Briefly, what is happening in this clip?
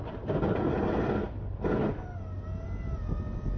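Chevy 3500HD pickup pushing snow with a Boss DXT V-plow.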